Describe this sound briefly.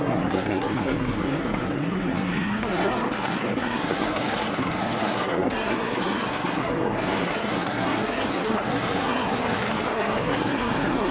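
Loud, continuous roar of WWII fighter aircraft engines mixed with machine-gun fire, a dense unbroken din of air combat.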